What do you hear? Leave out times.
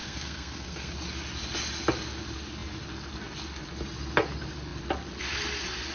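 Meat frying in lard on a wide, shallow steel kotlovina pan, sizzling as it is stirred and turned with a wooden spatula; the sizzle swells and fades in waves.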